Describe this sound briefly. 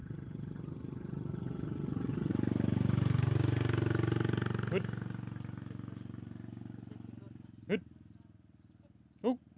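A motor vehicle, likely a motorcycle, passes by.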